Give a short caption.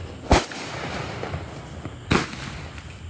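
Fireworks.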